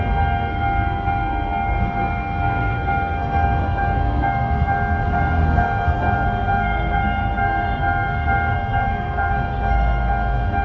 Xinxing Rd., 新竹縣新豐鄉 - the railway level road
In the railway level road, Traffic sound, Train traveling through
Zoom H2n MS+XY
Hsinchu County, Taiwan, 7 February 2017